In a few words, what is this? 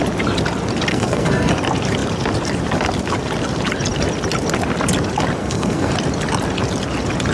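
people eating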